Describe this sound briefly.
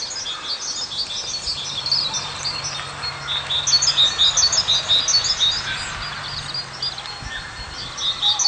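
Many small birds singing and chirping in a dense chorus.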